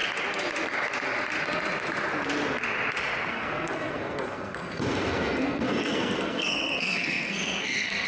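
Table tennis balls clicking sharply and often on bats, tables and floor in a hall with several matches going on, over background voices.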